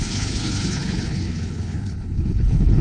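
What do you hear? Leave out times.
4WD engines driving past on a soft sand track, one after another.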